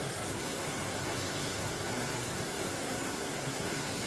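Steady, even background hiss of room tone and microphone noise, with no distinct events.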